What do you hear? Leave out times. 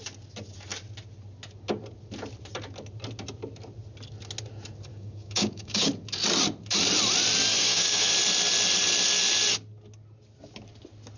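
Handheld power tool spinning out the 11 mm bolt where the lower steering shaft meets the power steering gearbox.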